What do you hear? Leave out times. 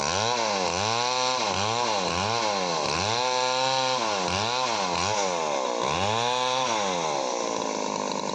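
Two-stroke gasoline chainsaw cutting through a log.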